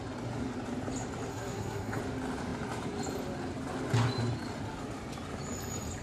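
Steady background noise with one short knock about four seconds in.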